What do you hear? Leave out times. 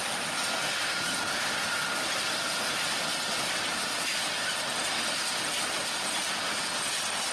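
Massey Ferguson 6190 tractor pulling a Welger AP830 small square baler through straw: the tractor engine runs steadily under the baler's continuous mechanical clatter as it picks up and packs the straw.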